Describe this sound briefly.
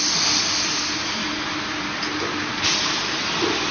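Automatic shrink-wrap packaging line (film sleeve sealer feeding a heat-shrink tunnel) running with a steady hum and a constant tone.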